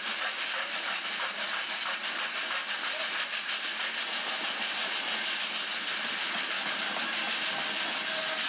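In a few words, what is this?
steam locomotive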